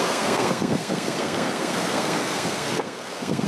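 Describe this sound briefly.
Strong tropical-storm wind blowing in gusts, buffeting the microphone.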